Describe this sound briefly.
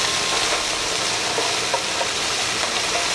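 Giant mining dump truck's diesel engine running steadily while its raised bed tips out a load of rock, the rock sliding off in a dense, even rushing noise with scattered small knocks.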